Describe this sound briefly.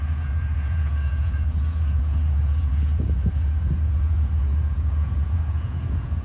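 Amtrak Piedmont passenger train passing and pulling away, led off by its rear diesel locomotive: a loud, steady low rumble with wheels clattering on the rails.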